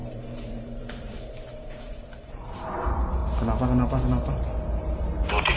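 Night insects chirring steadily at a high pitch. From about halfway a low, muffled voice-like sound that was heard as a moan rises under them. Near the end a handheld two-way radio crackles in loudly with a voice.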